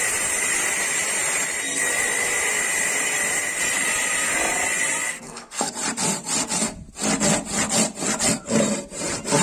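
Bench-mounted circular saw cutting through a thick wooden plank: a steady run with a thin whine, stopping abruptly about five and a half seconds in. Then a handsaw cuts into a wooden block in quick back-and-forth strokes, about three a second.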